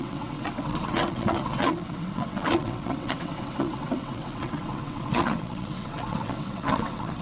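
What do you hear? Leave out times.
JCB 3DX backhoe loader's diesel engine running steadily.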